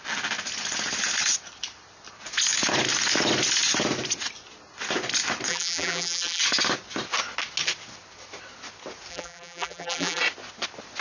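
Utility knife blade slicing through a foam wing in three long cuts. Then a few light clicks and one sharp knock about ten seconds in.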